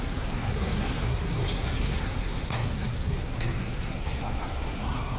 太麻里街74-78號, Tavualje St., Taimali Township - Morning street
Morning street, Traffic sound, Bird cry, Seafood shop
Binaural recordings, Sony PCM D100+ Soundman OKM II
Taitung County, Taiwan, 1 April 2018